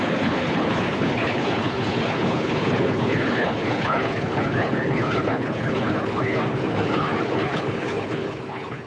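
Steady, dense din of underground coal-mining machinery at work, with indistinct voices faintly in it; it fades down shortly before the end.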